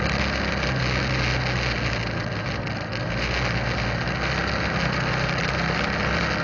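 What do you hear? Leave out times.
Motorbike engine running on the move, its pitch stepping up and down as the speed changes, over steady wind and road noise.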